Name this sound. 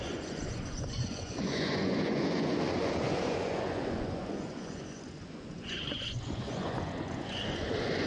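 surf and reel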